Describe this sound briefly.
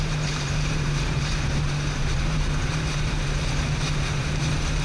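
Pontoon boat's motor running at a steady cruising speed, a constant low hum, with a rush of wind and water beneath it.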